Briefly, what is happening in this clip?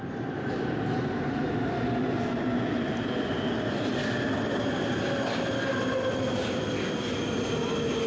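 Prague metro Siemens M1 train running into a station platform: steady rumble of wheels on rail, with an electric whine that falls steadily in pitch as the train slows and faint high squealing from the wheels.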